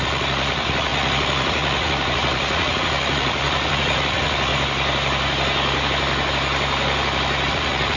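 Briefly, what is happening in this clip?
Large band sawmill running, its blade sawing a slab off a trembesi (rain tree) log: a steady machine drone with a low hum.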